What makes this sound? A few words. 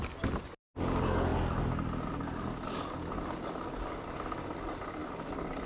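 bicycle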